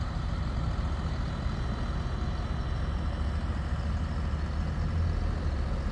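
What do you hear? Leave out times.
Diesel engines of two John Deere tractors and a semi truck working hard together as they try to pull the mired trailer out of deep mud, a heavy steady rumble.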